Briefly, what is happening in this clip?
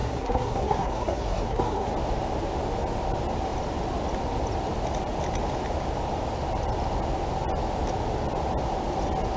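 A caught channel catfish thrashing and being handled in a plastic kayak.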